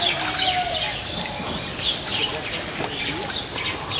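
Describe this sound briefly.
Birds chirping and calling in many short notes.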